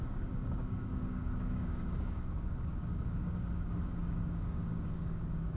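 Engine and road noise of a vehicle being driven on a highway, heard from inside the cab as a steady low drone. The engine's pitch drops about halfway through.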